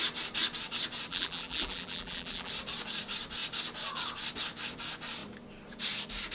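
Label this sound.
sanding block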